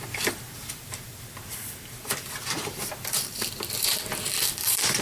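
Sheets of paper and thin clear plastic being handled and pressed down by hand: a spell of light rustles and small clicks, loudest near the end.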